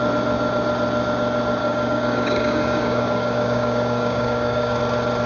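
Drill press running with a steady hum as a center drill is fed down into a Pietta 1860 Army revolver rammer to cut a starting guide hole.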